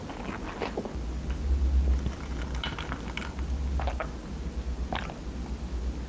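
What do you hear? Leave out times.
A person chewing a mouthful of salmon nigiri sushi, with scattered small clicks.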